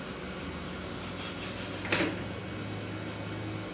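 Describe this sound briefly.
A cotton swab and cloth rubbing and scrubbing across a TV panel's circuit board, over a steady low hum.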